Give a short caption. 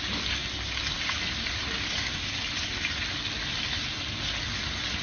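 Cubed potatoes, carrots and red bell pepper sizzling steadily in hot oil in a nonstick wok.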